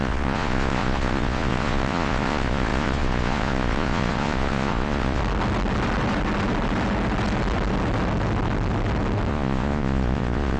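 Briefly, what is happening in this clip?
Monster truck engine running loud and steady while the truck is driven, heard from inside the cab.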